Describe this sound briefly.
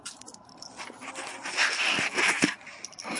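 Handling noise from plastic Polk Audio speaker cabinets being moved and turned on a tabletop.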